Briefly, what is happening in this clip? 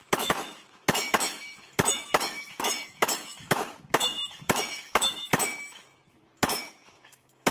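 Rapid handgun fire at steel targets.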